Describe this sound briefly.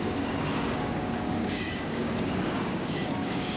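Intermodal freight train's cars rolling past on steel rails, the wheels squealing with several thin high tones over a steady rumble.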